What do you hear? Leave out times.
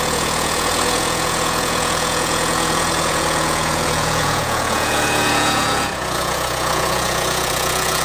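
1995 John Deere 450G crawler dozer's diesel engine idling soon after a cold start.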